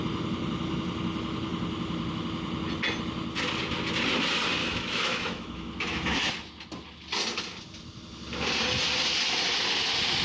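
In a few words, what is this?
engine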